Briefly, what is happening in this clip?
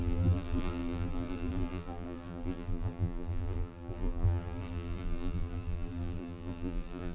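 Mountain bike rolling over rough trail, heard from the bike or rider: tyre rumble and a steady clatter of small rattles, with wind buffeting the microphone and a steady low hum underneath.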